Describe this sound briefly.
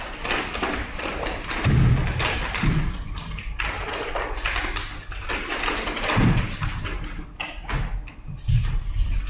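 Papers being handled and rustled on a table, with repeated thumps and taps as things are set down.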